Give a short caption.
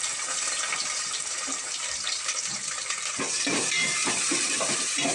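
Sliced onions sizzling steadily in hot oil in a stainless steel pot.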